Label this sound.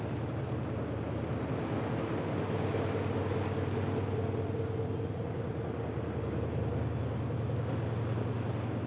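motorboat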